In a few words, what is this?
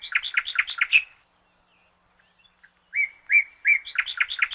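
bird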